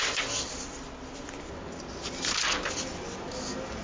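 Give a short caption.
Soft rustling of a glossy paper catalog as a page is handled and turned.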